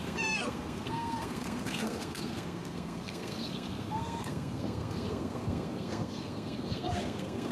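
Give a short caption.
Macaques calling.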